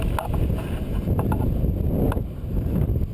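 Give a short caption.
Airflow buffeting the microphone of a camera carried on a tandem paraglider in flight: a steady, loud low rumble. It is broken by several sharp clicks and knocks.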